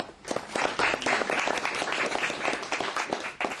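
Audience applauding, swelling within the first second and dying away near the end.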